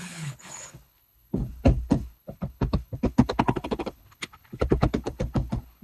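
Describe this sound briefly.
Hand work setting a board into clay adhesive mortar: irregular knocks and thuds.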